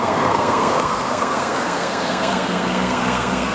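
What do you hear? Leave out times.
Waves breaking and surging, with wind buffeting the microphone, as a steady rushing noise throughout.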